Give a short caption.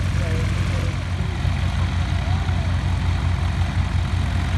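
Light-aircraft piston engines with propellers running.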